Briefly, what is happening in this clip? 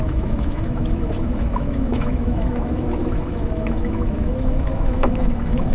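A steady motor drone with low wind rumble and a few sharp clicks.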